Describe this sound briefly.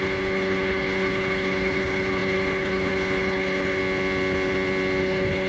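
Freshly rebuilt Yamaha RD350LC two-stroke parallel-twin engine running at a steady cruise.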